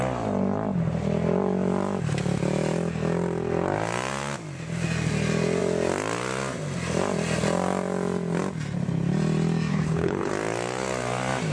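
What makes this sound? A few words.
ATV engine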